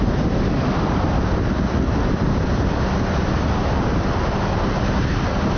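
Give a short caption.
Motorcycle cruising steadily at highway speed: a continuous wind rush on the microphone with the engine's drone underneath.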